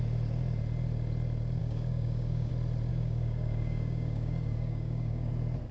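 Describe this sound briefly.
Sport motorcycle engine idling steadily while the bike stands still.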